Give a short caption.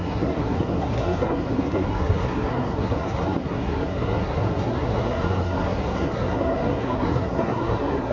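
JR West 225 series electric train running at speed, heard from inside the driver's cab of the leading car: a steady rumble of wheels on rail, with a couple of brief knocks.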